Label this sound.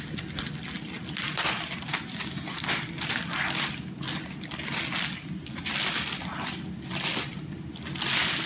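plastic packaging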